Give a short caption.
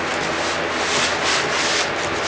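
Cardboard box flaps and foam packing being handled.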